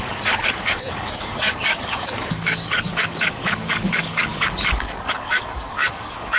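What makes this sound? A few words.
duck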